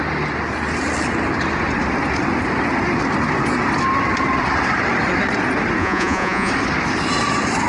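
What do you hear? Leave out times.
Steady street traffic noise.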